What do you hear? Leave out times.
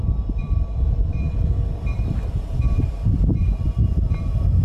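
Canadian National diesel locomotive's air horn sounding four long chord blasts as the train approaches.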